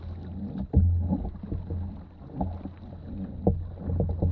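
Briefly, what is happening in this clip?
Canoe paddles pulling through the water as the canoe is turned around, with a few sharp knocks of a paddle against the hull over a low steady rumble.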